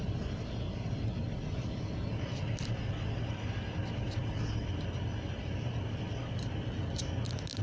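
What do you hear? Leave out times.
Passenger train carriage running along the track, heard from inside.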